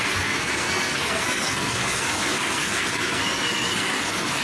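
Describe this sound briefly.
Steady hissing din of bottle filling and labelling machinery running on a syrup bottle packaging line.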